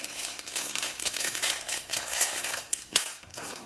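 Crinkling of the white bag of shortbread cookie mix as it is pulled and twisted in an attempt to tear it open, a continuous crackle with one sharp click a little after three seconds in.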